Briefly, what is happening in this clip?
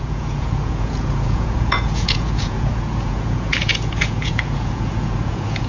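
A kitchen knife peeling and slicing fruit on a plastic cutting board.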